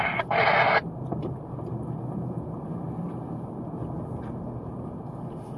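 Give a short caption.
Car moving slowly, its engine and road noise a steady low hum inside the cabin.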